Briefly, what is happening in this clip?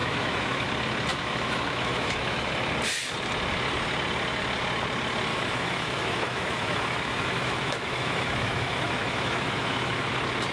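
A large truck's engine running in a loud, steady drone.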